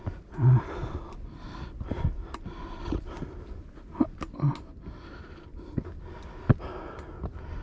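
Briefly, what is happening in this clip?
A hiker breathing hard while climbing stone steps, with irregular footsteps and scuffs on the stone.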